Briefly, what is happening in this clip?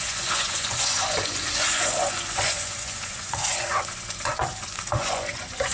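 Raw chicken livers sizzling in oil and ginger-garlic paste in a nonstick frying pan while a spatula stirs them, with repeated scraping swooshes.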